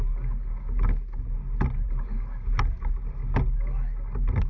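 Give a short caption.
Eight-oared racing shell under way at race pace.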